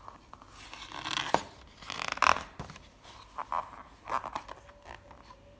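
Paper rustling as a page of a small paperback book is turned and smoothed flat by hand, loudest about two and a half seconds in, with a few softer rustles after.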